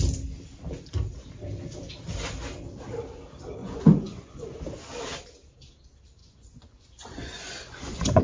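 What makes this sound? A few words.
water tap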